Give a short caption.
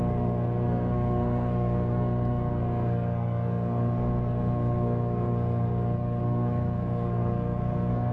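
Motorboat engine running at a steady speed.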